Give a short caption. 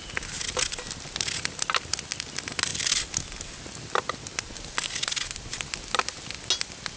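A knife slicing through a crisp apple, heard as sharp crunchy snaps at irregular intervals, with the slices dropped into a steel frying pan.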